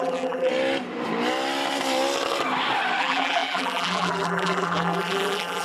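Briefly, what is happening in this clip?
Nissan S13 drift car's engine revving up and down repeatedly as the car drifts, with tyres skidding and squealing throughout.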